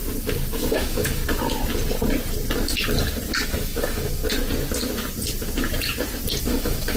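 Soft, ripe persimmon being eaten close to the microphone: quiet wet chewing with irregular sharp mouth clicks and lip smacks.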